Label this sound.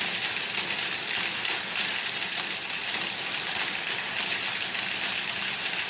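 percussion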